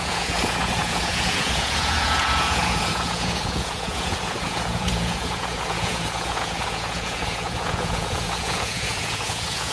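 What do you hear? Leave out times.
Auto rickshaw (tuk-tuk) engine running steadily as it drives, heard from inside its open cabin, with its pitch shifting now and then and road noise over it.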